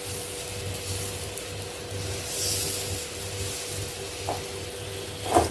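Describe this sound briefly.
Ragi dosa batter sizzling faintly on a hot tawa as a steel ladle spreads it round in circles.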